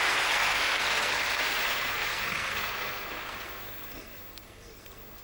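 Arena crowd applauding, loud at first and then dying away over the second half.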